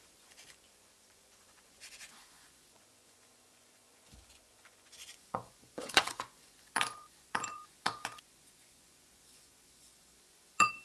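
Kitchen handling sounds: a knife cutting through bread faintly, then a run of sharp clicks and knocks as a plastic food container is opened and butter and sugar go into a small glass bowl, several strikes leaving the bowl ringing briefly. One last sharp clink against the glass bowl near the end.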